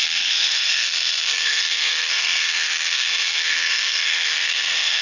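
Cordless dog grooming clippers with a number 10 blade running with a steady buzz while shaving the coat on a poodle's throat and under its chin.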